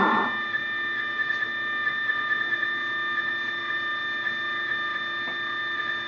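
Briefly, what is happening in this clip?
CNC router's stepper motors whining as the gantry drives a pen plotter attachment across paper.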